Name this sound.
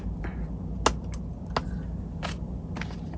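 fly tying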